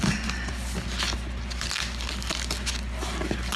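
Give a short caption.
Packing tape being picked at and torn off a cardboard box, with crackling rips and cardboard scraping in irregular bursts.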